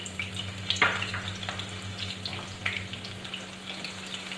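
Freshly added sliced raw onions frying in hot oil in a non-stick wok: a steady sizzle with scattered sharp pops and crackles, the loudest about a second in. A wooden spatula stirs them near the end.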